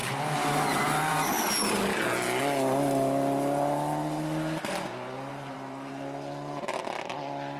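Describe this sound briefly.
Rally cars racing past one after another on a gravel stage, three passes with abrupt cuts between them. Each engine revs hard and drops in pitch through gear changes over a hiss of tyres on loose gravel.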